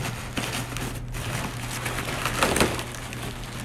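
Bubble wrap and plastic packaging crinkling and rustling in irregular crackles as hands unwrap a package and lift its bubble-wrapped cover away.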